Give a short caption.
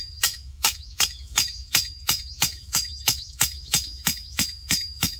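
Hammer striking the top of a steel fence pole.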